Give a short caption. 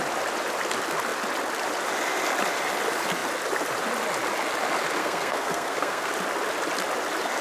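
Shallow mountain stream rushing over rocks: a steady, even rush of flowing water.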